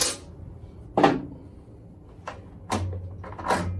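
A handful of sharp metallic clinks and knocks, about five spread over four seconds, as the axle bolt is drawn out of a moped's rear wheel hub with its spacer and brake back plate.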